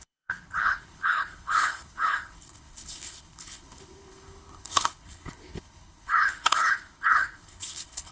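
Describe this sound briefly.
Chopped fruit salad tipped from a bowl into a plastic basin.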